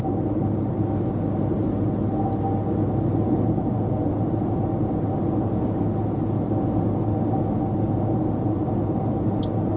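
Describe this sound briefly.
Car cabin road noise at highway speed.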